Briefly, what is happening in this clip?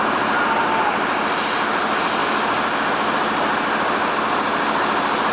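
Fire pump engine running steadily under load while foam is sprayed from a hose nozzle onto a car, a continuous loud rushing noise.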